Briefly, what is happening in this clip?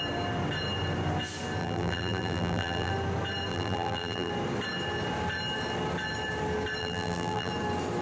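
A train passing a grade crossing, with the crossing bell ringing in even, repeated strokes.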